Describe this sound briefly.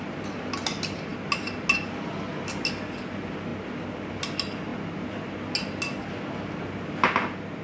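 Metal spoon clinking and scraping against a ceramic bowl while scooping thick avocado sauce, a dozen or so light clinks at irregular intervals.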